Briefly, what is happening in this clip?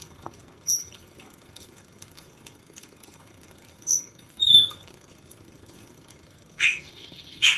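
Thick homemade liquid soap being poured from a plastic jug into a plastic bottle.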